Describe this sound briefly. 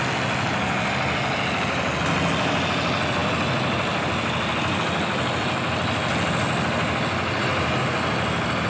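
Alfan Gen 1 cement plastering machine running steadily at high pressure, its motor and pump pushing mortar through the spray hose onto the wall.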